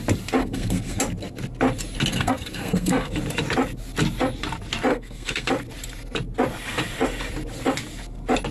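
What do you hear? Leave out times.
Irregular clicks, taps and knocks of metal and plastic printer parts being handled and fitted into the printer's sheet-metal chassis.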